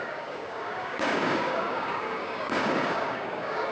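Two aerial firework shells bursting overhead about a second and a half apart, each a sharp bang followed by a rolling echo that dies away over about a second, over crowd chatter.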